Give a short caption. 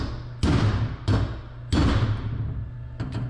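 Hammer tapping a steel punch to drive a needle post down into the planet gear carrier of a John Deere torque hub final drive.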